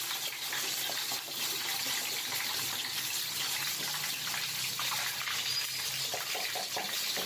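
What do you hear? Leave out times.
Whole snakehead fish frying in hot oil in a wok: a steady sizzle dotted with small crackling pops of spattering oil.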